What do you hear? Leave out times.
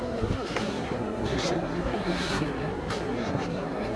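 Steady outdoor background rumble with faint voices of people in the distance.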